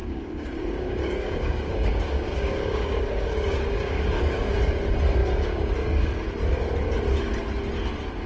Ben Gulabin, Blairgowrie, UK - wild on Ben Gulabin
Alba / Scotland, United Kingdom, 11 June 2022